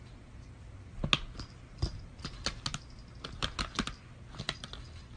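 Light, irregular clicks and taps on a laptop, starting about a second in and going on in quick uneven bunches.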